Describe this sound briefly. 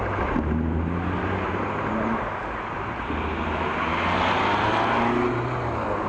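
Street traffic heard from a moving bicycle.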